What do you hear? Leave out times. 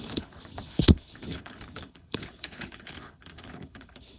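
Handling noise: rustling and several sharp knocks and clicks.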